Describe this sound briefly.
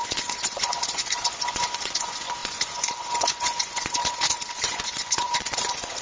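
Fish frying in hot oil in a nonstick pan.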